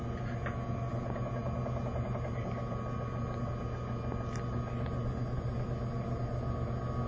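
A steady low hum with a faint steady higher tone above it, and a couple of light clicks.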